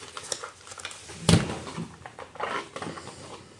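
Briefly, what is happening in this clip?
A deck of oracle cards being shuffled and handled by hand.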